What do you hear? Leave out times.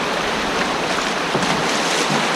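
Fast river current rushing and splashing around a canoe running choppy riffles, with scattered short splashes against the hull.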